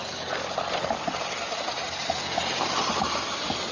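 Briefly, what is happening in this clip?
Radio-controlled monster truck driving on a dirt track: a steady hiss with many small clicks and knocks from the truck and its tyres on the dirt, a few of them sharper.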